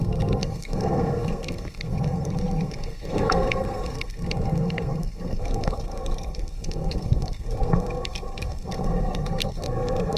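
Muffled underwater sound heard through an action camera's waterproof housing: a steady low rumble and hum with scattered faint crackling clicks, broken by brief dropouts about once a second. One sharp knock stands out a little under three and a half seconds in.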